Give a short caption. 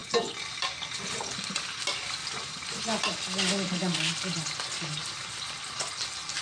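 Vigan longganisa pork sausages frying in hot oil in a stainless steel pan.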